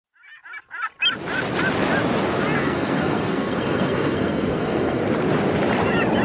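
Sea waves washing on a shingle beach, a steady surf noise that comes in suddenly about a second in, with birds calling over it; a few short bird calls come just before it.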